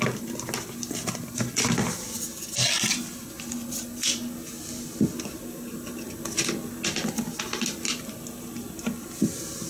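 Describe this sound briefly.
Hands handling small plastic toy parts: a string of irregular clicks, taps and rustles.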